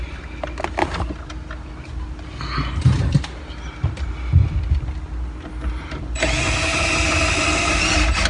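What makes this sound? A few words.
power drill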